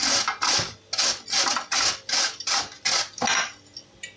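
Carrot being grated by hand on the fine side of a stainless-steel box grater: quick, even rasping strokes, about two to three a second, that stop about three and a half seconds in.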